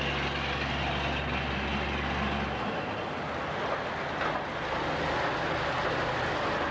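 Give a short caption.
Crew boat's engine running under way, with a steady rush of wind and water over it. The engine's low hum shifts up and down in pitch several times.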